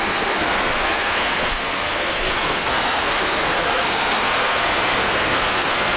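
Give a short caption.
Water cascading down the stepped rock ledges of Tirathgarh Falls.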